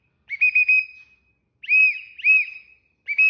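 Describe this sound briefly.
A person whistling to call a young parakeet to fly to his hand.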